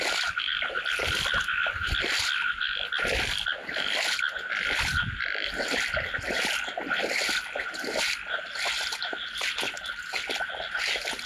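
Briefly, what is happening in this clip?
Frogs calling in a chorus, dense rapid croaking over a steady high trill.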